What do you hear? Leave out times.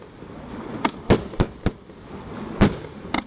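Fireworks display: aerial shells launching and bursting, about a dozen sharp bangs at irregular intervals, some in quick pairs.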